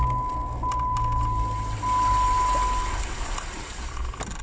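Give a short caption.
Car engine running, heard from inside the cabin while driving on a wet road, with road noise and an engine note that shifts a few times.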